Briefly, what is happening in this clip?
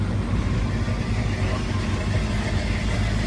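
A vehicle engine running steadily at idle, a low even rumble, with faint crowd noise behind it.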